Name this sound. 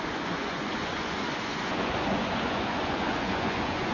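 stream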